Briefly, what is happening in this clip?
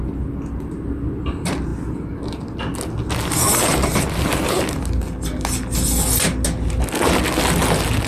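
Plastic packaging crinkling and rustling as it is handled, in three long bouts.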